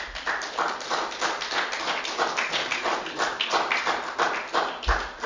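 Congregation applauding: many hands clapping together. It starts suddenly and fades near the end.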